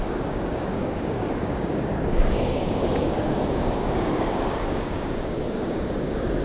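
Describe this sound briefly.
Ocean surf washing on a sandy beach, with wind noise.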